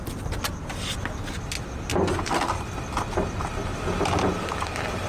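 Scuffing and gritty crunching, with scattered clicks, as two people push against a car by hand, over a steady low hum.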